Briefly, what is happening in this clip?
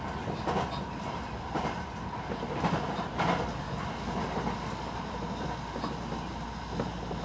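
Electric commuter train running at speed, heard from inside the front car.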